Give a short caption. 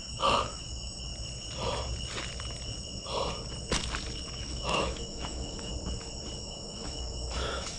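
Night insects, crickets, trilling in several steady high-pitched tones.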